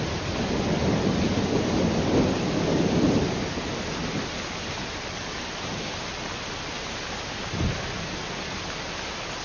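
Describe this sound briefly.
Heavy rain falling steadily, with thunder.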